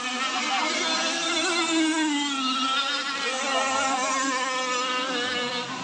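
Several radio-controlled tunnel catamaran racing boats with small two-stroke petrol engines running at high revs together, their overlapping engine notes shifting up and down in pitch as the boats race around the course.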